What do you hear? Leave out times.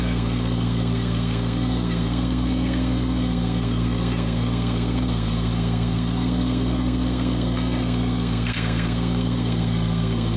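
Mini excavator's diesel engine running steadily while its arm lifts a steel fence panel.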